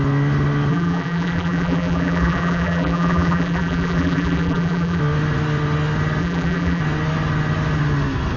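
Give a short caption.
1974 Arctic Cat Cheetah 340 snowmobile's Kawasaki 340cc two-stroke engine running under way.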